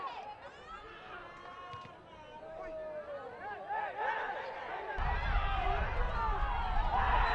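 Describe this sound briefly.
Match commentary: a man's voice talking continuously over stadium crowd noise.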